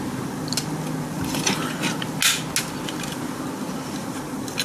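Plastic parts of a Mastermind Creations R31 Ater Beta transforming robot figure being handled: faint rubbing with a few sharp clicks, the loudest two close together about two and a half seconds in, as pieces are pressed into place.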